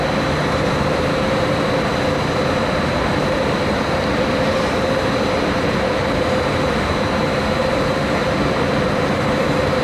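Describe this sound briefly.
ÖBB class 1144 electric locomotive standing at the platform with its equipment running: a steady hum with a constant high whine that does not change.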